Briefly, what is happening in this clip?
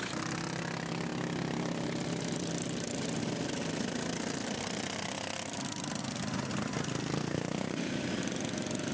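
Several racing lawn mowers' small engines running hard, their pitch rising and falling as they rev and ease off through the course.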